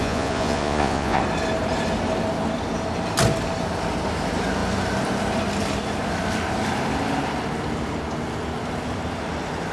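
Street traffic with a minibus engine running at the kerb and a steady rumble throughout, broken by a sharp bang about three seconds in.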